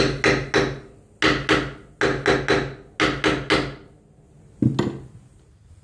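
Claw hammer striking a nail through a wooden cleat held against a brick wall: sharp ringing blows in quick runs of two or three, about three a second, with a single last blow about four and a half seconds in.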